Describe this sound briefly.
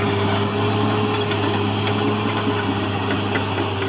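Caterpillar D6R XL crawler bulldozer's diesel engine running hard as the dozer pushes earth and roots.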